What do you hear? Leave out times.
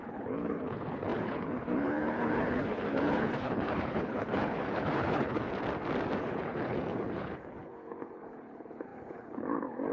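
Off-road motorcycle engine being ridden hard over rough ground.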